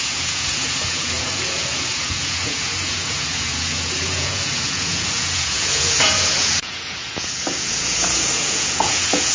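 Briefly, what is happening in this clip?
Chopped onions, ginger and green chillies sizzling in hot oil in a non-stick kadai: the frying hiss starts suddenly as they drop into the oil and stays steady.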